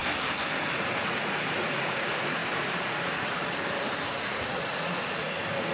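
HO-scale model trains running steadily on the layout: the whir of the locomotives' electric motors and the rumble of log wagons and cabooses rolling along the track.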